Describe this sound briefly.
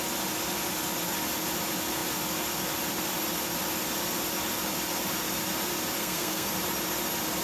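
A Kaeser AS 31 25 hp rotary screw air compressor running with a loud, steady machine hum.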